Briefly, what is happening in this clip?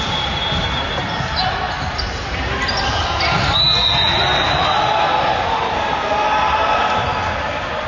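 Volleyball game sounds echoing in a large sports hall: rubber-soled sneakers squeaking on the hardwood court in short high squeals, the ball being hit and bouncing, and players' voices calling out.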